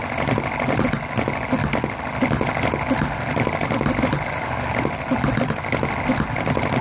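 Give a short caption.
Two small petrol model hit-and-miss engines running together: a dense, irregular patter of sharp firing pops and mechanical clicks.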